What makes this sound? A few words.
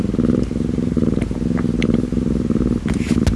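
cat purr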